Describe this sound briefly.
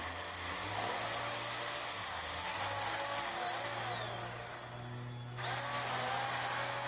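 Ryobi cordless electric pole saw running, a steady high whine whose pitch dips again and again as the chain bites into a tree limb.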